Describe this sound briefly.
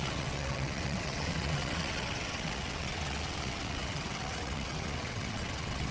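Street traffic noise dominated by a steady low engine rumble from jeepneys running close by.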